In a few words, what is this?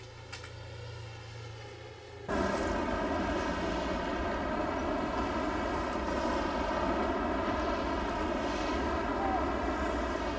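siren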